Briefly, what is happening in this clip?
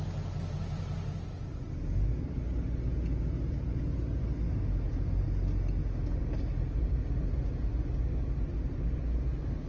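4x4 truck engine running with a steady low rumble.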